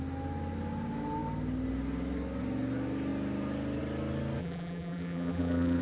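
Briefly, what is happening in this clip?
Koenigsegg Regera's twin-turbo 5.0-litre V8 with stock exhaust, pulling in one long, unbroken run.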